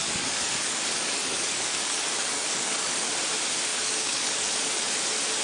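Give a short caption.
Heavy wind-driven rain in a severe storm, a loud steady noise.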